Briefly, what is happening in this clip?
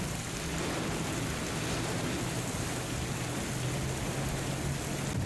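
Torrential rain pouring onto pavement, a dense steady hiss of splashing drops.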